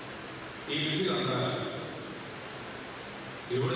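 A man speaking into a microphone over a public-address system, in two phrases, about a second in and near the end. A steady hiss fills the pauses between them.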